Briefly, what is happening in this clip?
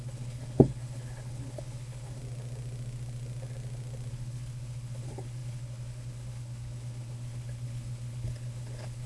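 Trading cards being handled.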